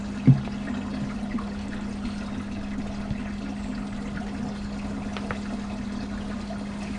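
Water trickling and splashing over a steady low hum, with a faint knock about half a second in.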